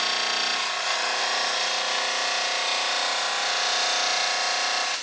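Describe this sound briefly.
A lapidary saw blade cuts through a piece of crystal opal with a steady high whine over a hiss.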